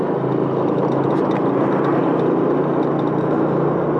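Motorbike engine running steadily as it rides along at low speed.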